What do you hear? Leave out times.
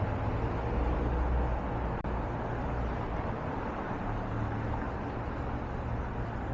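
Downtown street traffic: a steady wash of road noise from passing cars and other vehicles, with a continuous low engine hum underneath.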